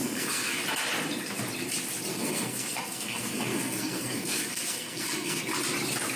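Kitchen tap running into a sink while dishes are washed by hand, water splashing over them, with a sharp clink about a second in and a few fainter knocks of crockery.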